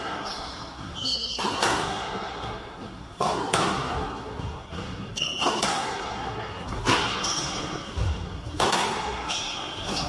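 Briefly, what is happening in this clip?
Squash rally.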